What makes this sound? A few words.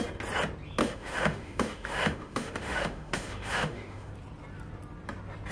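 knife sharpening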